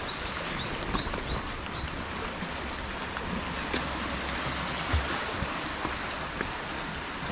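Sea surf washing steadily, an even rushing noise with a low wind rumble on the microphone.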